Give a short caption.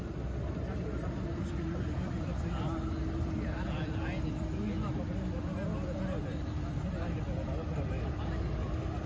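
A 4×4 jeep's engine running under load as it climbs a steep, rough gravel mountain track.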